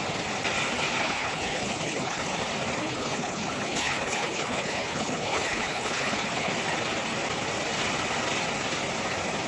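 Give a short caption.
Steady, even running noise of a bag palletizing line: powered roller conveyors and a palletizer robot working continuously.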